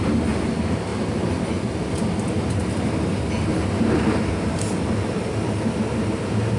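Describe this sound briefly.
MTR Kwun Tong Line M-train pulling out of a station, heard from inside a passenger car.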